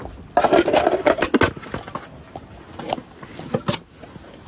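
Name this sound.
clattering objects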